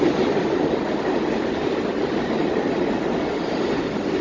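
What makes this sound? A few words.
subway train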